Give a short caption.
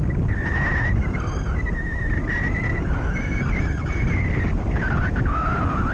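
Wind rushing over the microphone of a paraglider in flight, with a wavering high tone that comes in broken stretches and dips lower in pitch a couple of times.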